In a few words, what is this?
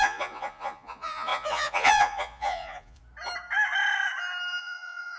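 chicken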